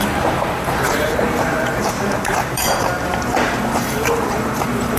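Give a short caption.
Metal chopsticks and a spoon clicking and clinking against bowls and side dishes during eating.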